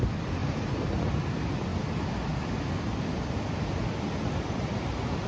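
Swollen river rushing steadily through rocky pools and narrow canyons, running fast and strong with rainy-season water.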